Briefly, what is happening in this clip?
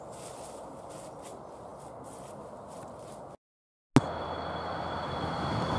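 Steady outdoor background noise with faint rustling steps on dry leaves. After a brief cut to silence and a click, a van drives past on the lane.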